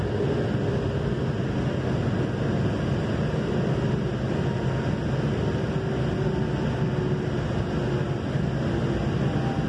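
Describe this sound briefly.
Valley Metro light-rail car running at speed, heard from inside the car: a steady rumble and rush from the running gear, with a faint whine that glides slowly down in pitch.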